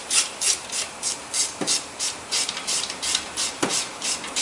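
Ratchet wrench tightening brake caliper bolts, its pawl rasping on each back-swing in an even run of about three to four strokes a second, with a couple of duller knocks along the way.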